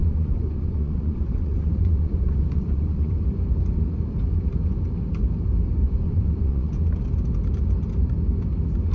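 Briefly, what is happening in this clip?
Steady low rumble of an Airbus A321-231's IAE V2500 jet engines and airflow, heard inside the passenger cabin.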